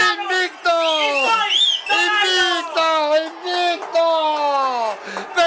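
A person yelling in a run of long, loud cries, each falling in pitch, celebrating a goal.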